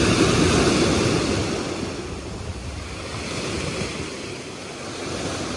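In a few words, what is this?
ocean waves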